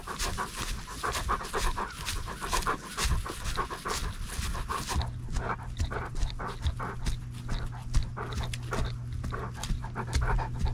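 A dog panting and sniffing right up against the microphone, in quick breaths throughout. A low steady hum comes in about halfway through.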